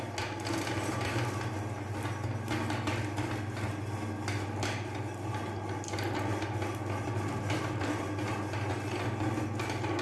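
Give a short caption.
Electric meat grinder's motor running with a steady hum while its auger crushes hard-candy lollipops, with repeated sharp cracking and clattering of the candy breaking up.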